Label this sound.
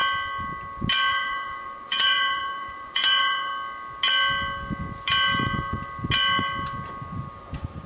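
crossing bell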